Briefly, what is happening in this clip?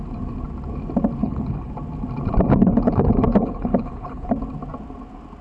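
Wind rumble and rattling knocks picked up by a handlebar-mounted camera on a moving bicycle riding over pavement.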